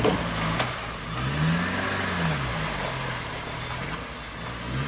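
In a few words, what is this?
car engine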